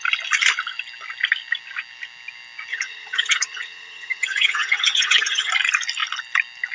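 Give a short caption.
Raw beef pieces being washed by hand in a plastic bowl of water, with irregular splashing and dripping and a few sharp knocks.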